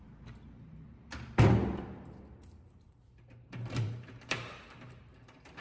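Front door pulled shut by its lever handle, closing with a loud thud about one and a half seconds in, then a key turned in the door's lock, giving three clunks.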